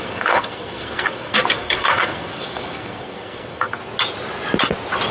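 Irregular light clicks and knocks of an aluminum greenhouse gutter being pushed and seated onto a corner post, with a couple of louder knocks about four and a half seconds in.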